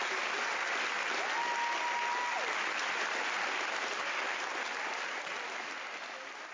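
Audience applauding after a cappella singing, with a single held whistle rising and falling about one and a half seconds in; the applause dies away near the end.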